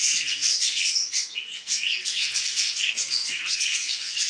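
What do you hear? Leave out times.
Budgerigars chattering continuously in their breeding cages, a dense unbroken stream of high chirps and chatter.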